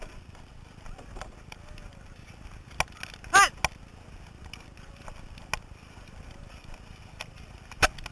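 Paddling in a four-person racing canoe: paddle shafts knock irregularly against the hull's gunwales and water splashes with the strokes, over a low wind rumble on the microphone. A short, loud, pitched sound cuts in about three and a half seconds in, and a sharp knock comes near the end.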